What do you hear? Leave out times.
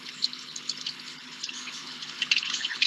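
Water from a small stone cascade trickling and dripping into a basin: a faint, steady patter of many small drips.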